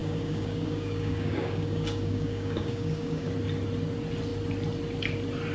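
A steady electrical hum from a kitchen appliance, with a few faint clicks of someone eating with her fingers and chewing.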